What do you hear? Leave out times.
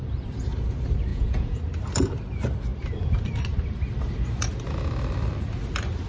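Small cardboard boxes and packaged items being picked up, turned over and set down on a cardboard box: scattered taps and knocks, a few of them sharp and louder, over low steady background noise.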